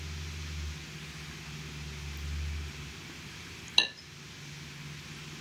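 A metal fork clinks once, sharply and with a short ring, against the plate about three and a half seconds in, over a low steady hum.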